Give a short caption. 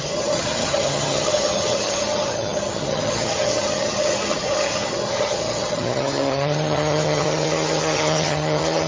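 Angle grinder with a cutting wheel running.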